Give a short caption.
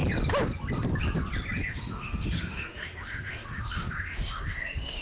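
Several caged songbirds singing at once, a dense, overlapping stream of quick chirps and whistles, over a loud continuous low rumble.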